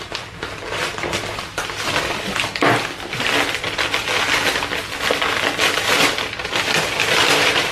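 Packaging and clothing being handled and unwrapped, with irregular rustling and crinkling and a sharp tap about two and a half seconds in.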